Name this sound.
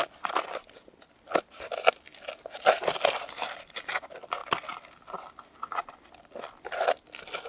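handling noise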